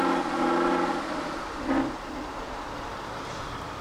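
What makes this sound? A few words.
truck engine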